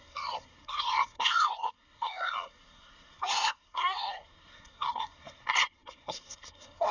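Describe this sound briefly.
Dachshund whining and whimpering in a rapid string of short, high, falling cries, impatient for a food treat.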